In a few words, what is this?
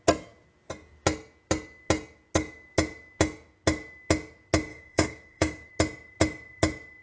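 metal tapping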